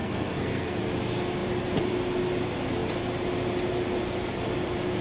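Steady hum of laser-surgery equipment, with a constant tone, and a single click about two seconds in.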